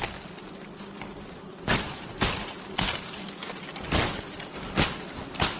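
Dry twigs and sticks snapping and cracking by hand, about seven sharp cracks at uneven intervals.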